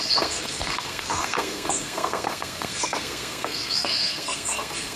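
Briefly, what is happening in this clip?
Birds chirping in the background.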